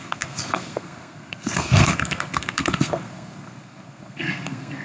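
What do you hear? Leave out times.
Typing on a computer keyboard.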